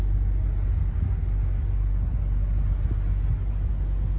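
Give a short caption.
Motor yacht's engine running steadily underway, a loud, low, even drone.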